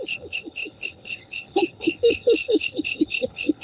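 Insects chirping in a steady rapid pulse, about six to seven chirps a second, with a second, irregular series of short, lower-pitched calls mixed in.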